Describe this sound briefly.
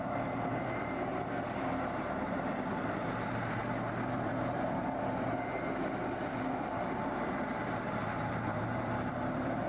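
Pegaso tractor unit's diesel engine running hard at fairly steady revs as the truck drifts on wet asphalt.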